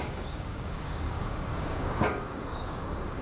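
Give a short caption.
A metal spatula scraping and tossing noodles in a large wok.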